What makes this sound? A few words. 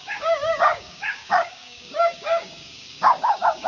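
animal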